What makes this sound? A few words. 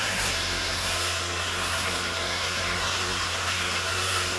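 brush cutter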